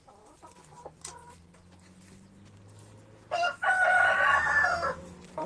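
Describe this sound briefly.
Hens clucking as they peck at greens on the ground, with many short sharp taps.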